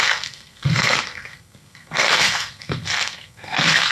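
A white paper bag crinkling and crackling under Nike sneaker soles as it is stepped on and pressed flat against the floor, in about five separate bursts.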